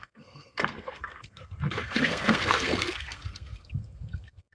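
Plastic bucket bailing water from a shallow muddy puddle: water splashing and sloshing, with a few small splashes early on and the loudest splashing for about a second from two seconds in.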